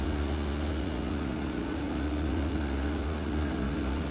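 Cessna 172's engine and cruise-pitch propeller heard inside the cabin during a climb: a steady drone with a low hum and a few constant higher tones.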